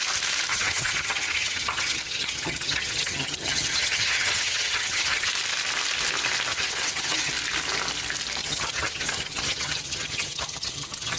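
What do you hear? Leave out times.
Raw potato sticks hitting hot oil in a frying pan and sizzling steadily as they fry and are stirred with a silicone spatula.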